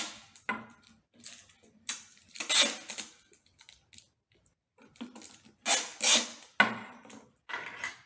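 Adhesive tape being pulled off its roll and wrapped around the joint between a PVC pipe and a flexible plastic water bottle, with handling of the pipe and bottle. It comes as a series of short, irregular pulls.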